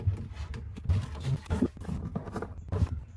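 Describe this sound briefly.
Scattered light clicks and knocks of hands working wires at a trailer's fuse block.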